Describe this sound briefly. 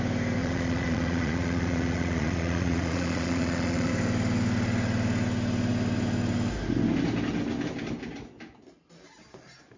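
Kawasaki FR651V 22 hp V-twin engine of a ride-on mower running at a steady speed while the mower is driven.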